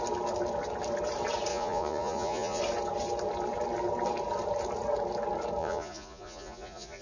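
Thick tahini sauce simmering around chicken thighs and green beans in a cast-iron skillet, a fine crackle of bubbling. A steady hum of several tones runs under it and stops about six seconds in, leaving the quieter bubbling.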